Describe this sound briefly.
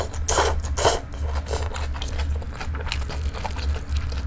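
Close-up mouth sounds of someone eating chilled liangpi wide noodles: short wet clicks of chewing and crunching throughout.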